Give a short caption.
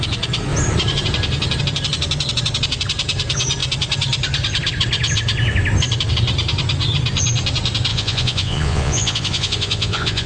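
Tengkek buto (Javan kingfisher) calling in long runs of fast repeated high notes, broken by short pauses, over a steady low hum.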